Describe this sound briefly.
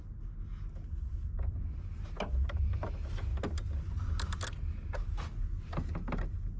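Hand ratchet wrench clicking in runs of quick strokes as it turns a nut at a car battery, with pauses between the runs.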